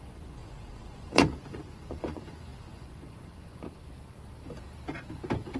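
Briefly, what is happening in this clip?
Scattered clicks, taps and rustles of a Tesla Model S door handle assembly and its wiring being handled and worked into the door cavity.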